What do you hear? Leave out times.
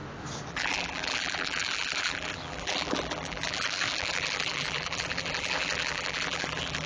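Scratchy rustling and crunching with a few sharp clicks, from a person moving over gravel while handling a plastic food box.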